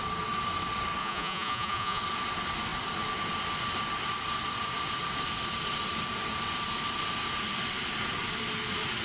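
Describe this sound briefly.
Airbus A321neo's CFM LEAP-1A turbofans whining at taxi power as the airliner taxis past.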